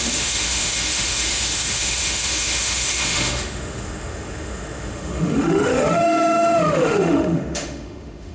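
Diamond-cut wheel lathe running, with a steady hiss for about four seconds that then drops away. A motor whine rises and falls in pitch for about two seconds as the machine winds down and the wheel stops. Two sharp clicks follow near the end.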